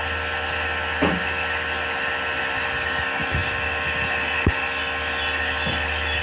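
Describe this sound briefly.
Compressor nebulizer running with a steady motor hum.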